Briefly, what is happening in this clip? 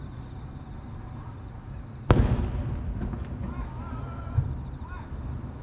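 Fireworks going off.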